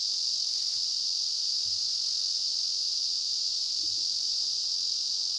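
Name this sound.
insects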